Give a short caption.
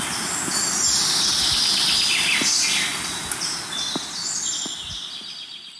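Birds calling in repeated chattering bursts over a steady wash of ambient noise.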